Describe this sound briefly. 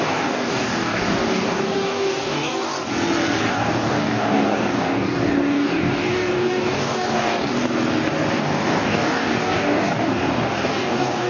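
Stock Eight dirt-track race cars running laps, several engines at once, with pitch rising and falling again and again as cars pass by.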